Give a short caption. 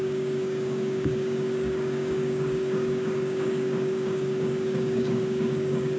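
A steady electrical hum.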